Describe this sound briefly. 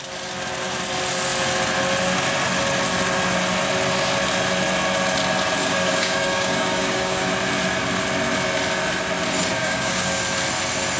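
McConnel PA7700T reach-arm hedge and verge mower running, its tractor engine and hydraulically driven 1.2 m Multicut hammer-flail rotor steady under load while cutting roadside growth.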